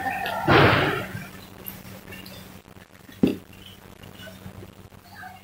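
A rushing noise for the first second or so, swelling briefly just under a second in, then near quiet with one short, dull knock about three and a half seconds in and a few faint ticks.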